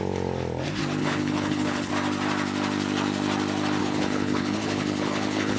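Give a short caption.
A man's low vocal drone held on one steady pitch.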